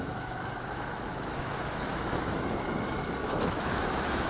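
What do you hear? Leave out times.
Wind rushing over the microphone and road noise from riding along a street, over a low steady hum.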